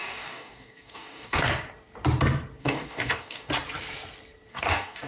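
Sticky high-hydration pizza dough being peeled up off a countertop and flopped back over itself, giving several short wet slaps, the loudest about one and a half seconds in.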